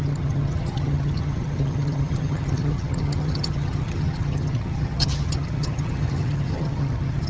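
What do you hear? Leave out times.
Kittens chewing and lapping wet cat food from a plastic tub, heard as many small scattered clicks of eating over a steady low rumble.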